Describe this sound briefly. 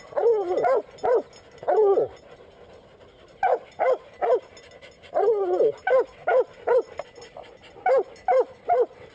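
Several young coonhounds barking up a tree in clusters of short, quick barks, treeing a live raccoon held in a cage raised into the tree.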